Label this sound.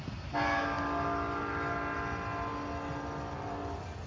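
train horn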